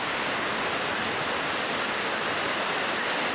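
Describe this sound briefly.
Steady wash of ocean surf breaking along a beach, heard as an even roar with no single wave standing out.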